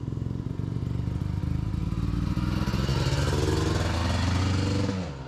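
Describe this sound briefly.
Off-road motorcycle engine approaching and passing close by, growing louder.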